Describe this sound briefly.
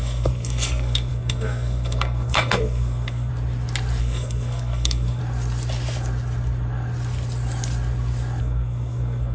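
Steady low hum of lab equipment.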